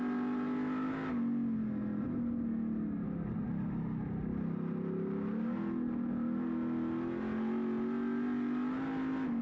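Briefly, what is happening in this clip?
Street stock race car's engine at racing speed, heard from inside the cockpit.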